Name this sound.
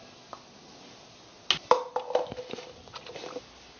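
water pouring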